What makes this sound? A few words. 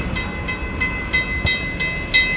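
crossing bell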